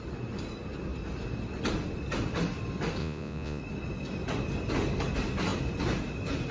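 R160 subway train running into an elevated station on steel track, with a steady high-pitched wheel whine and wheels clattering over the rail joints, the clatter starting about one and a half seconds in and coming faster as the cars draw alongside.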